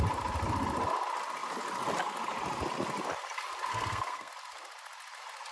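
Royal Enfield Himalayan's single-cylinder engine running at low speed as the motorcycle rolls over a rough, potholed road, with a sharp tick about two seconds in. The sound gets quieter from about four seconds in.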